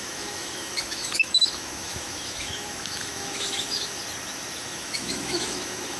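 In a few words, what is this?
bird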